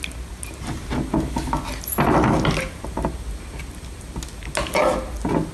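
A spoon being pushed through sauce-coated chicken feet on a plate: small clicks and scrapes of the spoon against the plate with sticky, wet handling noises, loudest a little past one and a half seconds in and again about four and a half seconds in.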